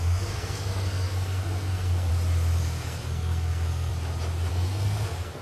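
Chevrolet Silverado pickup's engine running with a steady low hum, then shut off about five and a half seconds in.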